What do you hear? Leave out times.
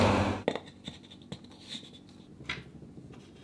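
Workshop tools at work while a jig is being made.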